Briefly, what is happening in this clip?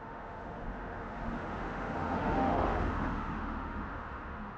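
A car passing on the road.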